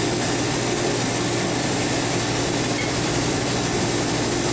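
Steady hum of kitchen machinery, a fan-like drone with a low steady tone, and one faint click about three seconds in.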